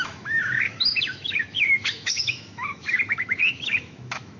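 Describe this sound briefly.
Small pet parrots chattering: a rapid, nearly unbroken run of chirps, short rising and falling whistles and squawks.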